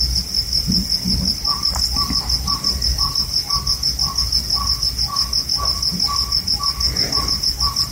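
An insect chirping steadily in the background, a high, fast, even pulsing. From about one and a half seconds in, a faint short note repeats about twice a second.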